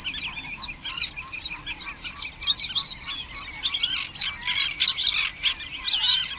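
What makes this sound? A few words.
birds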